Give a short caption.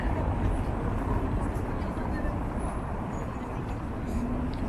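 City square ambience.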